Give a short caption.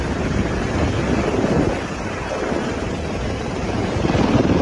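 Helicopter noise heard from on board.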